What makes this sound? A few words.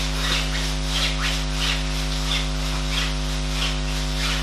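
exercise breathing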